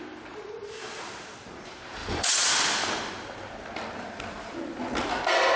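Steel training longswords clashing twice, about two seconds in and again shortly before the end, each clash sharp and ringing on briefly.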